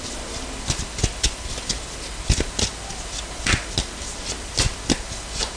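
Tarot cards being handled in the hands: faint, irregular soft clicks and taps, about two a second.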